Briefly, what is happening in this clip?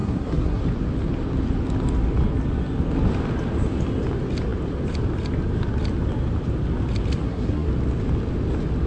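Steady low rumbling noise of wind and heavy rain on the microphone, with a few brief sharp clicks or taps.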